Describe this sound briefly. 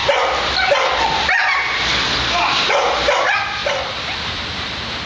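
German shepherd barking repeatedly in quick, high-pitched barks during protection training.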